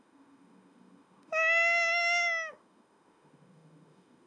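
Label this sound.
cat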